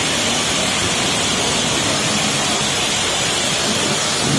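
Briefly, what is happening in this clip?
High-pressure water jet from a Hawk pump car-washer rated at 200 bar, spraying onto a car's paintwork with a steady hiss.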